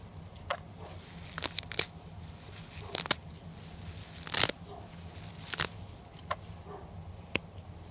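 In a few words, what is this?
herb stems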